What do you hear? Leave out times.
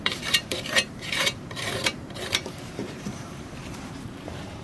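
A small plastic spreader stirring and scraping two-part epoxy on a paper plate, with many light taps and clicks.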